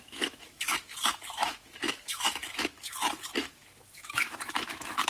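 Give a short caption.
Hard crushed ice being bitten and chewed close to the microphone.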